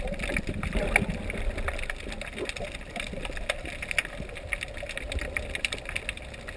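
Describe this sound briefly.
Underwater ambience picked up by a submerged camera: a steady hiss full of frequent, irregular small clicks and crackles.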